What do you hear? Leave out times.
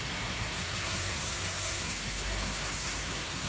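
Battery-powered motor of a homemade lawn mower spinning its cutting blade through grass: a steady whir that shifts in level now and then.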